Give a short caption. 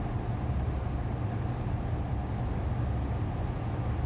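Diesel engine of a JR Shikoku 2000 series tilting diesel railcar idling steadily with the train at a standstill, a low, even rumble.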